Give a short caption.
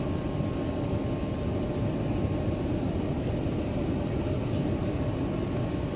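Steady roar of an airliner's engines and rushing air heard inside the passenger cabin during the descent to land, with a faint steady hum.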